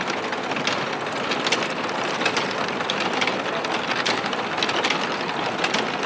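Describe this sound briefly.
Steady mechanical clattering and rattling with frequent sharp clicks, like factory machinery running.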